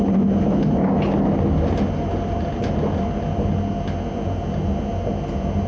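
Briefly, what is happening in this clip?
ČD class 640 RegioPanter electric multiple unit running along the line: a steady rumble of wheels on rail under a thin motor whine that slowly rises in pitch as the train gains speed, with scattered clicks as the wheels pass over rail joints and points.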